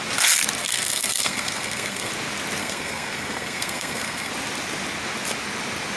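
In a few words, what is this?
crunch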